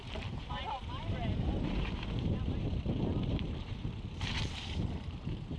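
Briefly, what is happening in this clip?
Wind buffeting the microphone of a handlebar-mounted action camera as a mountain bike rolls along a paved trail, a steady loud rumble.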